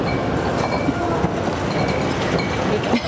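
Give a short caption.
Steady din of a busy exhibition hall: many distant voices and general hall noise blended together.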